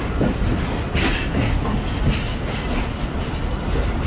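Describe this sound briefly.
Passenger coaches of a departing train rolling past, their wheels clacking over rail joints in repeated knocks over a steady rumble.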